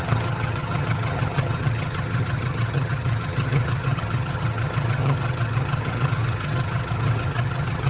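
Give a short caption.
Small gasoline engine idling steadily with a fast, even throb.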